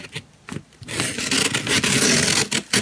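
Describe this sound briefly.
Hands prying at a heavily taped cardboard gift box. First come scattered light taps and crinkles.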